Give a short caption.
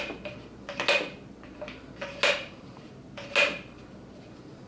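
Paint squeeze bottles handled over a canvas.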